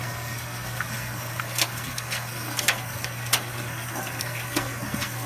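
Thin stream of tap water running into a stainless steel sink while an African grey parrot bathes under it, with five or six sharp ticks scattered through.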